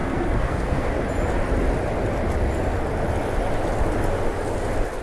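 Wind rushing over a GoPro's microphone while riding a bicycle: a steady, dense rumble with no distinct tones.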